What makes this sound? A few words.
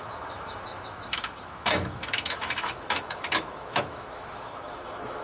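ratchet wrench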